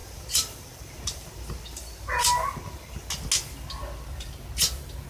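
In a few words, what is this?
cap gun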